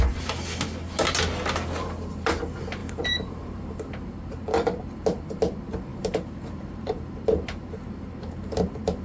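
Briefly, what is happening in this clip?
Metal multimeter probe tips tapping and scraping on N-scale model railway rails: irregular small clicks as the tips are set down on rail after rail to check that the cut rail gaps are electrically open. A steady low hum runs underneath.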